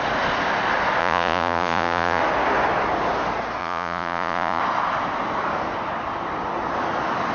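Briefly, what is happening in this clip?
Motorway traffic with heavy lorries passing at speed: continuous tyre noise and diesel engines that swell as each lorry goes by and ease off between them.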